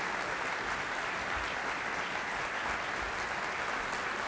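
Audience applauding steadily, a dense wash of many hands clapping.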